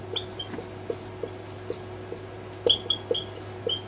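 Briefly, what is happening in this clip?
Marker pen squeaking in short, high chirps as it writes on a white board.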